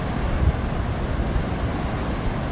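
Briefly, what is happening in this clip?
Small ocean waves breaking and washing up a flat sandy beach.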